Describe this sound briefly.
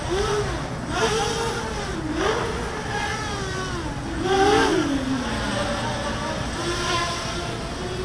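EMAX Nighthawk Pro 280 quadcopter on DAL 6040 propellers flying overhead, its brushless 2204 motors and props giving a buzzing whine that rises and falls over and over with the throttle.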